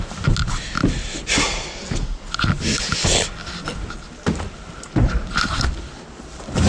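Footsteps thudding up a flight of stairs, about two a second and unevenly spaced, with heavy panting breaths between them.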